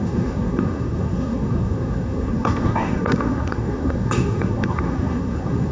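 Tennis serves on a hard court: sharp pops of racket on ball and of the ball bouncing on the court. Two loud pops about half a second apart come near the middle, the second the loudest, then a few fainter ticks.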